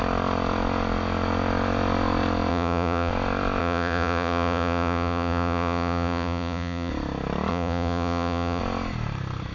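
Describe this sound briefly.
Off-road dirt bike engine running, heard from on the bike, its revs rising and falling with the throttle over a rough trail.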